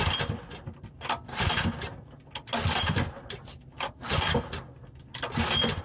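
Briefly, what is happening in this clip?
A 6 hp Subaru overhead-cam small engine being pull-started by its recoil starter.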